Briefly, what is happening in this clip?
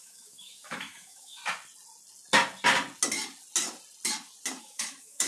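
A utensil knocking and scraping against a kadai as diced raw mango is stirred in oil.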